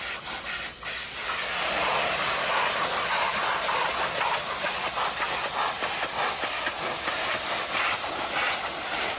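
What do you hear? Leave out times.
High-pressure washer jet spraying water onto a mud-caked car's doors, windows and hood, a steady hiss that shifts and flickers as the jet sweeps across the panels.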